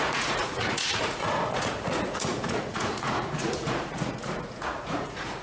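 Hoofbeats of a ridden horse moving around a dirt-floored indoor arena: a quick, uneven run of thuds and clicks, several a second.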